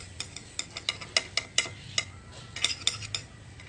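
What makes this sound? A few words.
spoon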